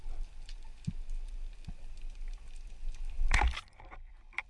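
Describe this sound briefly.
Underwater sea ambience, a low rumble with scattered faint clicks and crackle.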